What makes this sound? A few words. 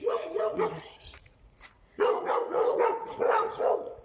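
dog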